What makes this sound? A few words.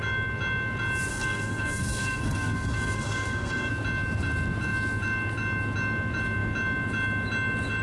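crossing bell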